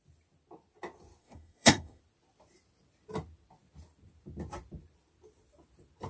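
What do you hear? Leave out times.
Scattered clicks and knocks of small metal parts and hand tools being handled as the stand is fitted back onto a vintage Tri-ang child's scooter frame at a wooden bench.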